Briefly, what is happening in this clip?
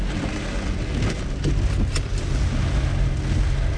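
Steady low road-and-engine rumble heard from inside a Daihatsu Hijet Cargo van driving through typhoon wind and rain.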